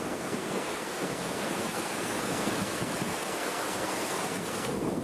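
Heavy wind-driven thunderstorm rain with gusts of wind buffeting the microphone, a steady dense noise without a distinct thunderclap.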